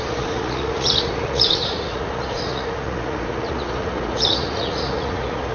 Soundscapes > Urban
AMBSubn-Spring Madisonville Neighborhood Midday yard work and traffic QCF Cincinnati ZoomH4n
Afternoon Ambiance in neighborhood with nearby yardwork
ambience, field-recording, neighborhood, spring, springtime, yardwork